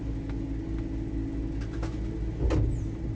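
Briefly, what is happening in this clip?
A motor vehicle's engine running with a steady low hum, with a handful of sharp knocks and thumps scattered through it.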